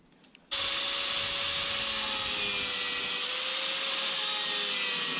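Angle grinder with a cut-off wheel switching on about a second in and cutting through stripped screws on a sheet-metal hatch frame: a steady high motor whine over a harsh grinding hiss, its pitch dipping slightly under load.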